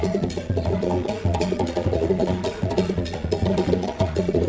Parc de la Villette, Avenue Jean Jaurès, Paris, France - Parc de la Villette 2
recorded w/ Zoom H4n